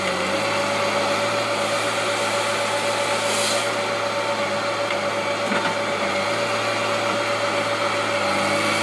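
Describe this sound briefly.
Diesel engine and hydraulics of a tracked TimberPro TN725-B harvester running steadily under load as its head handles logs, with a constant high whine.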